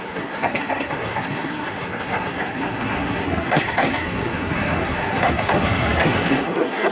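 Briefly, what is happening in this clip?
Electric commuter train running on the rails with a steady rumble and clatter.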